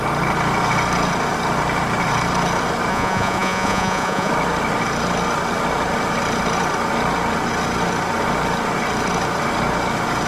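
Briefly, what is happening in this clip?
Vertical milling machine running steadily, its single-edge fly cutter taking a facing cut across a flat brass plate.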